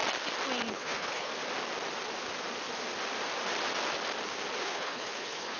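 A large honeybee swarm buzzing, a steady, even hiss-like hum.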